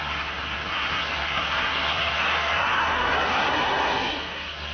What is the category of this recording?
Sound effects > Vehicles